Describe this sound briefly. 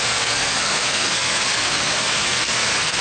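Pumped sump water from a hose splashing and spattering, a steady rain-like hiss.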